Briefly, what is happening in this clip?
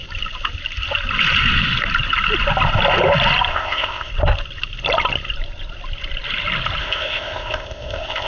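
Water heard from a camera held underwater.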